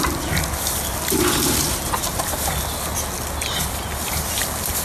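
Chickens clucking.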